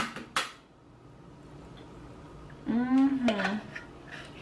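A quick run of sharp clacks of kitchen utensils against a container in the first second, as cookie dough is worked out of a plastic tub into a pan. About three seconds in, a woman makes a short wordless hum whose pitch rises and falls, followed by faint scraping of dough in the tub.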